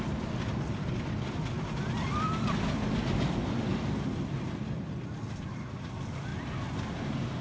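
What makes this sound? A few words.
roller coaster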